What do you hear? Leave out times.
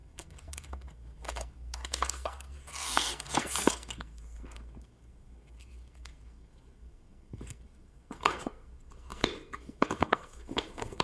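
Hands squishing, stretching and folding a large mass of mixed slime with foam beads, making irregular bursts of wet crackling, popping and squelching.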